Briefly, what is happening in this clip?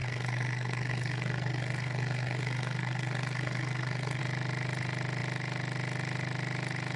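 Wiggers Stiwi2 Stirling engine running steadily at speed, a constant mechanical running noise with a steady hum.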